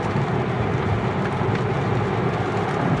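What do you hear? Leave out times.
Steady drone inside a moving car's cabin: engine and tyres running on a rain-soaked road.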